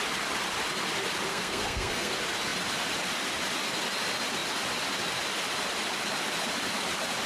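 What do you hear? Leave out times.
Small jungle waterfall cascading over rock slabs, a steady rushing of water.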